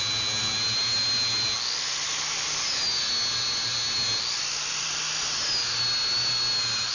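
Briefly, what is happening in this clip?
Angle grinder running with a steady high whine while grinding metal on a bench vise body; its pitch sags under load and rises again several times as the disc eases off the work.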